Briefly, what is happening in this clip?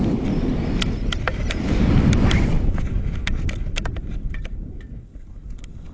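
Wind rushing over a camera microphone in flight on a tandem paraglider.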